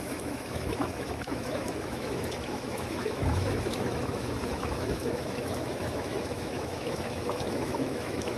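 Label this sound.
hot tub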